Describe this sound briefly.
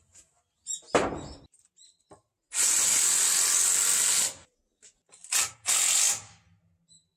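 Two knocks of wooden boards being set down.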